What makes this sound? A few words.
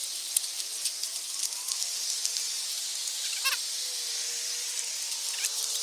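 footsteps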